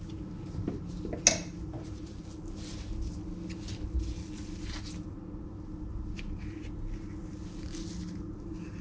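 Kitchen prep handling sounds: a single sharp knock about one and a half seconds in, then soft rustles and scrapes of gloved hands and a kitchen knife cutting into an avocado on a wooden cutting board, over a low steady hum.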